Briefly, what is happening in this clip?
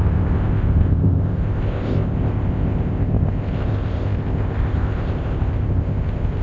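Wind buffeting the microphone of a camera moving at speed down a ski slope, a steady low rumble.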